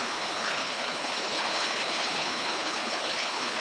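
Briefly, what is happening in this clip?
Steady rushing background noise of brewery cellar equipment.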